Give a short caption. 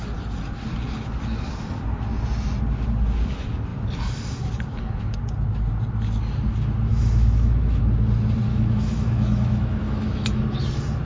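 A low, steady mechanical rumble that swells louder a few times, with scattered small scrapes and clicks of hand work on metal parts.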